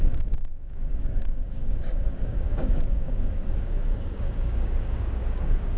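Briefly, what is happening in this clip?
City bus heard from inside the passenger cabin, setting off from a stop and driving.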